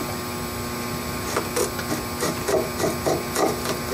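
Pencil drawing on a wooden gunstock blank: a series of short scratching strokes starting about one and a half seconds in, over a steady low hum.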